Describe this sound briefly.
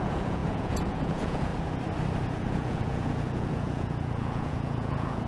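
Motorcycle engine running steadily at cruising speed, with the rush of wind and road noise over it.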